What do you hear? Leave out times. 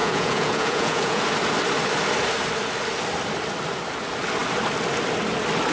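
Ocean surf: waves breaking and washing up a sandy beach.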